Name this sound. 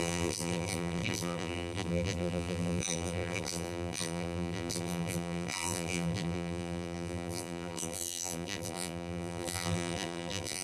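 spoon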